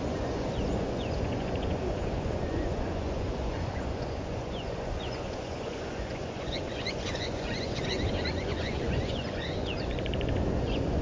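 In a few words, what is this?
bird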